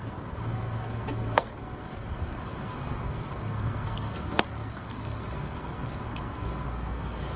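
Water being sprayed onto a car tire from a hand sprayer: a few sharp clicks over a steady low rumble.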